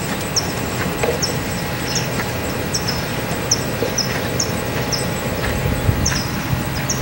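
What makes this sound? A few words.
horse hooves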